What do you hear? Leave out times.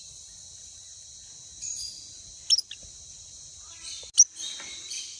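Lovebirds giving short, sharp, high chirps during beak-to-beak feeding.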